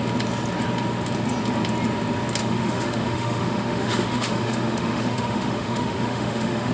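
Korean pancakes (jeon) sizzling in oil in two frying pans: a steady hiss over a constant hum, with a few faint clicks.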